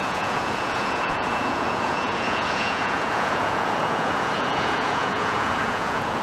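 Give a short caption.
Airbus A330-200's twin turbofan engines running at taxi power as the airliner taxis: a steady rushing hum.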